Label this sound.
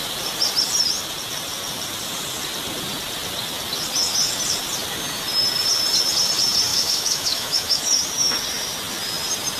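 birds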